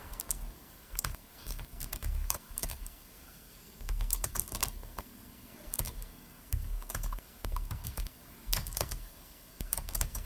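Typing on a laptop keyboard: irregular bursts of key clicks and soft key thumps, with short pauses between the bursts.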